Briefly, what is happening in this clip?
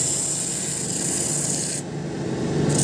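Shoe finishing machine's sanding wheel grinding the rubber sole of a sneaker: a steady motor hum under a rasping scrape that breaks off for moments each time the shoe is lifted and set back on the wheel. The worn sole is being ground down to sink a level base for a glued-in patch.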